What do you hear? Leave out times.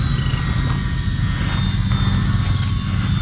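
RC trainer plane's electric motor and propeller whining as it flies.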